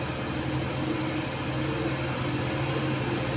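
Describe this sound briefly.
Diesel engine of a loaded cargo truck pulling steadily under load, a low steady drone that grows louder as the truck comes closer.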